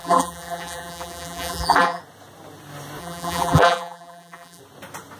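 Thrown darts hitting the dartboard area: two sharp impacts about two seconds apart, the second with more low thud, after a fainter knock near the start.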